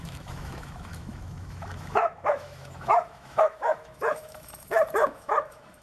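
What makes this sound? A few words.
dog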